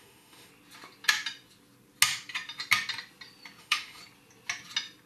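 Metal kit parts clinking and tapping as a Mamod steam car's metal chassis rails are handled and fitted to the boiler, with several sharp clinks roughly a second apart.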